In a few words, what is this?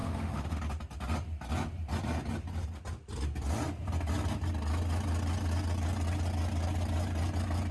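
car engine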